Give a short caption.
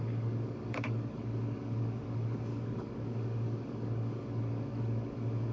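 A steady low mechanical hum that throbs slightly.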